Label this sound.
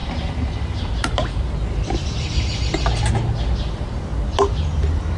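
pouring water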